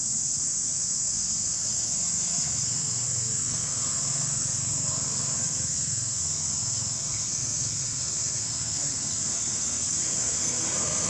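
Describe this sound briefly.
Outdoor ambience: a steady, high-pitched insect drone over a low rumble.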